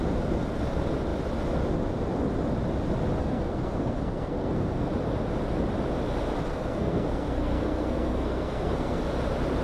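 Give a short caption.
Heavy wind noise buffeting the microphone over an Indian FTR1200's V-twin engine at road speed.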